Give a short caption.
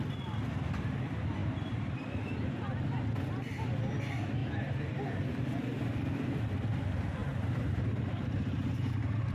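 Busy market-street din: many people talking at once over motorcycle and car engines running and passing close by.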